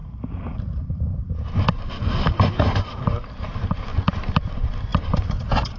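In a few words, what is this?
handling noise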